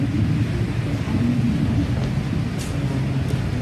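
Steady low rumble of room background noise, with no speech.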